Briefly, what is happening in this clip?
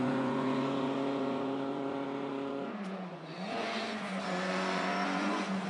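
Historic rally cars driven flat out one after another on a tarmac stage, among them a VW Beetle and an Opel Corsa.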